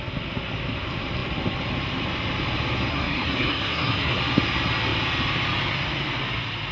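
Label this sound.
truck engine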